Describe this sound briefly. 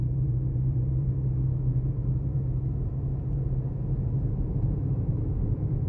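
A car driving along, its road and engine noise a steady low rumble.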